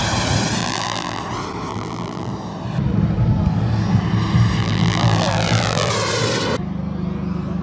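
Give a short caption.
Model jet turbine of a large-scale English Electric Lightning flying past, its whooshing jet noise sweeping in pitch with a phasing effect on each pass.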